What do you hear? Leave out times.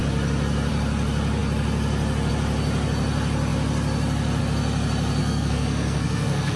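Diesel dump truck's engine revving up and holding high revs while its hydraulic hoist raises the loaded bed to tip soil. The engine note rises and falls several times.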